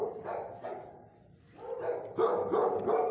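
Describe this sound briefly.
Dogs barking in a kennel block.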